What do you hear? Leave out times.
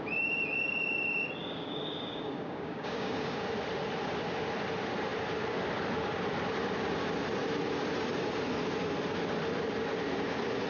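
Two short high signal tones.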